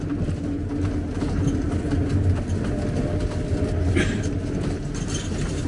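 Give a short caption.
Tour minibus driving along a road, heard from inside the cabin: a steady low rumble of engine and tyres.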